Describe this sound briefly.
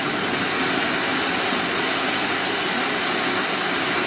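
Crown CSC-950L radio-cassette recorder's radio giving a loud, steady hiss of static through its speaker, tuned off-station between broadcasts.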